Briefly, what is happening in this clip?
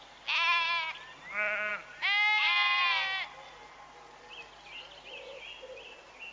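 Sheep bleating.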